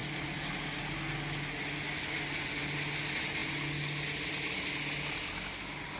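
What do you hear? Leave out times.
JCB 3DX backhoe loader's diesel engine running loudly close by, its revs rising and falling several times as the front loader bucket lifts and tips a load of sand into a tipper truck.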